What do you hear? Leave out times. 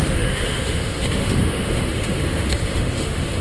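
Steady wind and road rumble on a camera riding a bicycle along a street.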